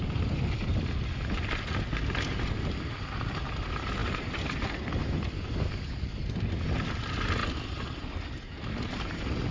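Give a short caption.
Wind buffeting an action camera's microphone with the rumble of mountain-bike tyres rolling fast over a dirt trail, and frequent short knocks and rattles from the bike over bumps.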